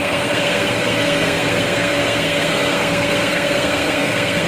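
Steady mechanical hum and hiss, with one constant tone, like a motor running in the room.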